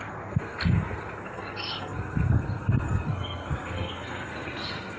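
Small birds chirping in short, scattered calls over a faint outdoor hiss, with a few brief low rumbles of wind on the microphone.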